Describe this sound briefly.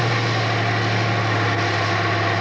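Pulling tractor's engine running under load at a steady, unchanging pitch while it drags a weight-transfer sled.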